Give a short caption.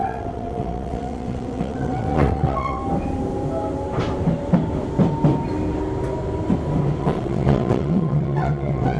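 Tobu 8000-series electric train heard from aboard its motor car, setting off.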